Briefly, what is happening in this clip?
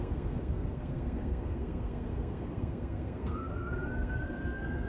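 Steady low rumble of city traffic.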